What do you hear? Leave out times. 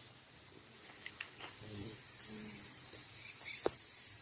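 Insects chirring in a steady, high-pitched chorus.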